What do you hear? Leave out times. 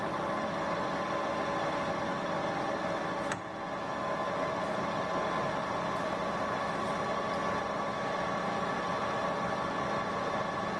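Metal lathe running steadily with a held gear whine.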